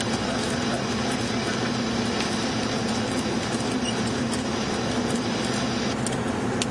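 Steady rumble of storm wind and the vehicle, heard from inside a car, with sharp ticks of rain on the windshield growing more frequent near the end.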